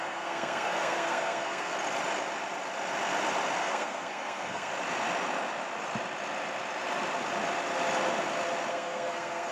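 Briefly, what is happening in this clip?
2005 International 4300 bucket truck's engine idling steadily, with a faint constant whine over it.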